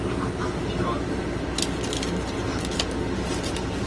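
Wooden chopstick scraping and clicking against a small metal ladle as the last dalgona caramel is scraped out, a few light sharp clicks in the second half, over a steady low background hum.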